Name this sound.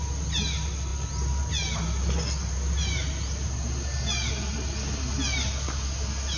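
monkey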